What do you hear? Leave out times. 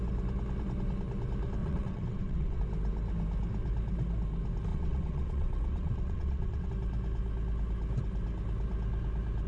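A John Deere farm machine's diesel engine runs steadily, heard from inside its cab as it drives.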